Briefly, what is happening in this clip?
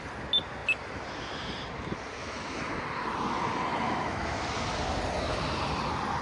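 Road traffic passing.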